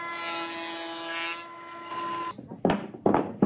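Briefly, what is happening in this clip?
Combination jointer-thickness planer running with a steady hum, with two stretches of louder rasping noise as a board is planed.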